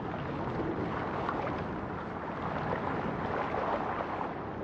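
Underwater ambience: a steady, even rushing noise with no separate events.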